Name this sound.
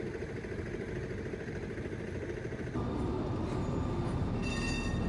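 tram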